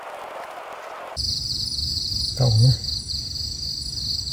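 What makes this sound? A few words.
cricket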